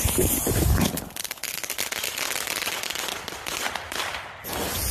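A small ground fountain firework hissing as it sprays sparks, then from about a second in a dense run of rapid crackling pops lasting some three seconds before dying back to a hiss.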